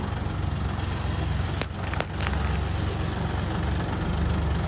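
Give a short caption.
John Deere 5310 tractor's three-cylinder diesel engine running steadily as the tractor drives about.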